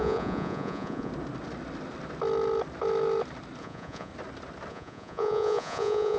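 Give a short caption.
Telephone ringback tone from a mobile phone while a call waits to be answered.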